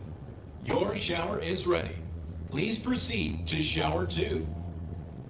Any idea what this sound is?
Sound effects > Human sounds and actions
"Your Shower Is Ready" intercom voice at Truck Stop
Sound of pre-recorded voice at truck stop, advising customer that their "shower is ready". Recorded at Love’s in Providence Forge, Virginia.
gas-station, intercom, petrol, pre-recorded, rest-stop, shower, truck-stop, voice